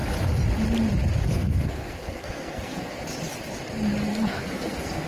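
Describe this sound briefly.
Shallow river running fast over rocks, a steady rush of flowing water.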